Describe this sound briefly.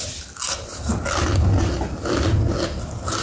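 A person chewing crunchy food with chopsticks-fed mouthfuls: repeated crisp crunches and chewing.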